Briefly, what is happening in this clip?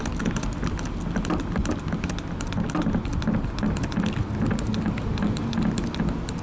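Hand-lever grease gun being worked to grease U-joint needle bearings: a run of small, irregular metallic clicks with a handful of heavier clacks.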